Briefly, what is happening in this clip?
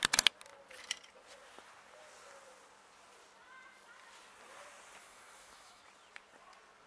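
Camera handling noise.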